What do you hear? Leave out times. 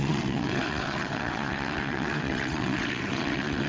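Motocross bikes racing, several engines running hard at once.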